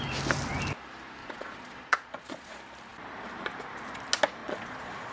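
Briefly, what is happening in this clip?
Water balloons bursting with sharp slaps.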